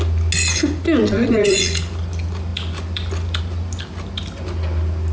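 Eating noodles: a fork scrapes and clicks against the plate as chow mein is twirled, with chewing, and a short voiced mouth sound about half a second in. A steady low hum runs underneath.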